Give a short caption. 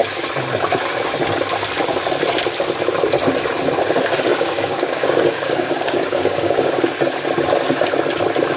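Chicharon (pork skins) deep-frying in a large aluminium pot of hot oil: a loud, steady sizzling and bubbling with dense crackle. Ice has just been added to the oil, and the skins are in the last stage of puffing up to crisp.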